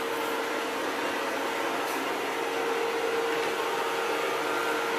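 Multilaser HO041 robot vacuum running: a steady whirr with an even mid-pitched hum through it.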